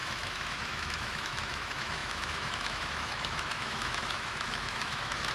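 Model trains running on plastic sectional track close to the microphone: a steady rattling hiss of small wheels over rail joints and points, with the drive motors whirring underneath. It grows a little louder near the end as the red railcar passes right by.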